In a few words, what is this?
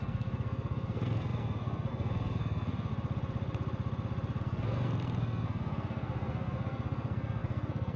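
scooter engine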